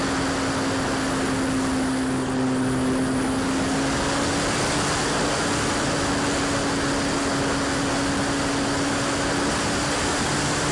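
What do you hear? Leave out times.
Model P-51 Mustang's motor and propeller heard from a camera on the aircraft.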